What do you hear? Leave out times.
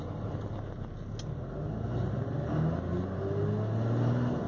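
Car engine heard from inside the cabin, its pitch rising and falling again and again as the car speeds up and eases off in slow stop-and-go traffic, over steady road noise.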